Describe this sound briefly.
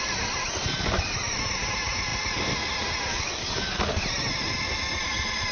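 Cordless DeWalt drill spinning a Lite-Flite ice auger as it bores through thick ice.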